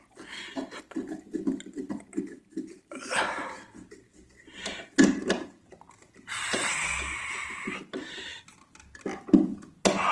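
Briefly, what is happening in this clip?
A flathead screwdriver driving a duplex receptacle's mounting screw into its box, turning in short strokes with small clicks and scrapes until the screw is tight.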